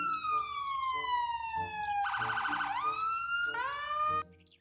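Police car siren: a long wail falling slowly in pitch, then a brief rapid warble, then rising again before cutting off near the end.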